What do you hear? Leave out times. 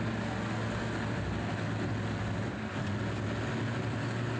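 Engine of a modified Toyota Land Cruiser 40-series off-road truck working under load as it crawls over a wrecked car.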